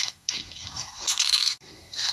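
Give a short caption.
Rapid, repeated scraping strokes by hand on a part, in runs broken by short pauses.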